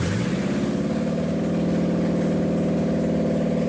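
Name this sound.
car engine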